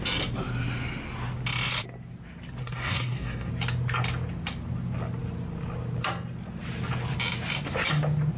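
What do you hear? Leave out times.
Hand ratchet and socket wrench clicking, with metal tools clanking against the drum-brake backing plate as its nuts and bolts are worked loose, in short irregular bursts over a steady low hum.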